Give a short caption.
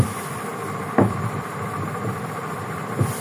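Pen and clear plastic ruler working on notebook paper while triangle sides are drawn.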